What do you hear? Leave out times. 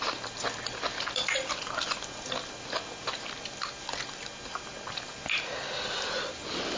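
Mouth sounds of someone chewing beef pho noodles, soft and wet, broken by a few sharp clicks.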